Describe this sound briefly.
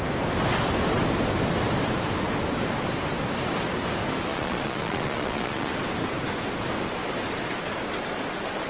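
Sea waves washing onto a beach, a steady rushing surf that rises and falls in slow swells.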